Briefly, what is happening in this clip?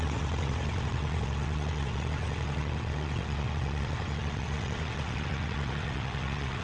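Ferguson TE20 tractor engine running steadily under load while pulling a two-furrow plough through the soil.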